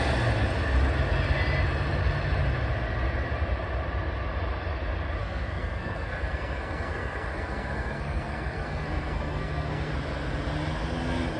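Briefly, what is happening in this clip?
Low, steady diesel rumble of the departing freight's locomotives, among them a GP38-2 with heavy exhaust, with road cars driving over the grade crossing.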